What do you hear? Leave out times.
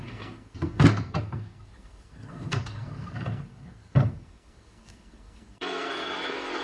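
Wooden drawers of an IKEA Hemnes bedside table sliding on their metal runners and shutting with several sharp knocks.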